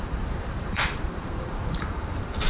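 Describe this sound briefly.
Close-miked eating sounds.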